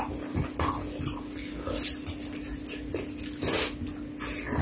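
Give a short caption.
Two people chewing and smacking their lips on pieces of spicy fried chicken: scattered short, wet eating sounds.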